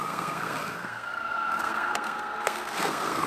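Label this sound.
snow blower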